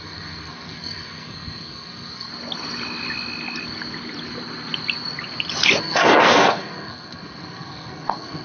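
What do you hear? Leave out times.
Insects chirring steadily on one high note.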